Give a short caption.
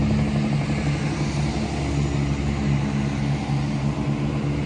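Diesel train engine running steadily: a loud, even hum with several low tones holding the same pitch throughout.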